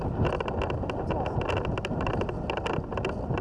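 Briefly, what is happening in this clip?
Wind buffeting the microphone, with repeated short clusters of rapid high-pitched ticks.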